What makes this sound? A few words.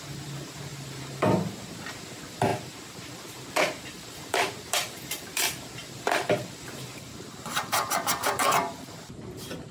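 metal parts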